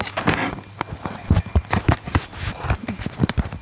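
A string of irregular knocks, scuffs and dull thumps, unevenly spaced, with the heaviest thumps about one and a half seconds in and again near the end.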